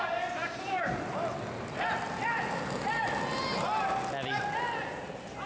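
Indistinct men's voices as curlers talk on the ice, heard over the background noise of the arena.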